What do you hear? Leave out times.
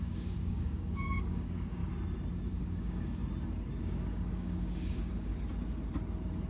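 Diesel locomotive idling with a steady low hum.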